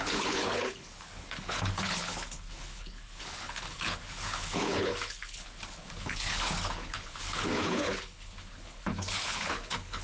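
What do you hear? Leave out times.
Oily sludge being scooped by hand from the bottom of an underground oil tank with a plastic scoop and dumped into a bucket, cleaning out the residue.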